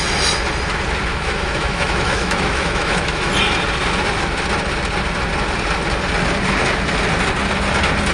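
Steady rumbling hiss of heavy rain and road noise, heard from inside a vehicle on a flooded road.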